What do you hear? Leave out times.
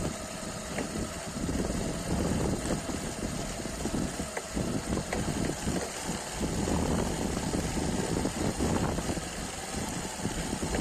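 Motorcycle engine running at a steady pitch during the ride, with an uneven low rumble of wind on the microphone.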